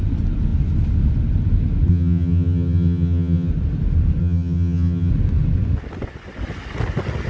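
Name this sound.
wind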